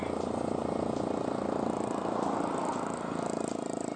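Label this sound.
truck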